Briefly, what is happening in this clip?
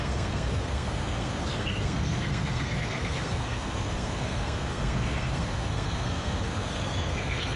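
Small birds singing in short, scattered chirps and trills over the steady hiss of wind rustling through leaves, with a low wind rumble underneath.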